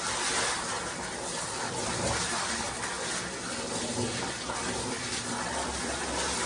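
Tap water running and splashing while clothes are washed by hand, a steady rushing noise.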